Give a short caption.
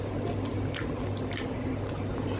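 Close-mouthed chewing of a McDonald's sesame-coated cheese-and-bacon bite, with faint, scattered soft crunches and mouth clicks. A low steady hum runs underneath.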